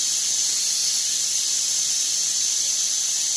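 Aluminium pressure cooker whistling: steam forcing out under the weight valve as a loud, steady, high hiss that stops abruptly at the end. It is one of the whistles counted to time the cooking of dal and rice.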